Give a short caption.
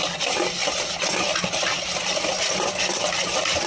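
Wire balloon whisk beating a thick yogurt mixture in a plastic bowl, its wires clicking and scraping against the bowl in quick, uneven strokes.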